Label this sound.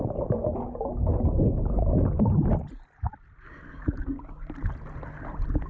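water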